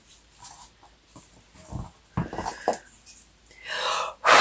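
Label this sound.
blowing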